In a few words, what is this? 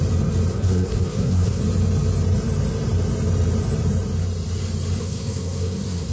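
airbrush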